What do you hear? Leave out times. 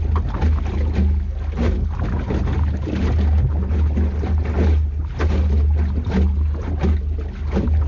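Wind buffeting the microphone of a camera on a small Optimist sailing dinghy under way, a steady heavy rumble, with water splashing and slapping against the hull in frequent short knocks.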